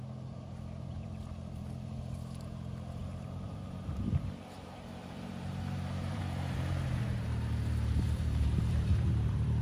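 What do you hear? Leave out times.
Four-wheel-drive vehicle's engine working under load on an off-road climb. It is a steady drone that grows louder.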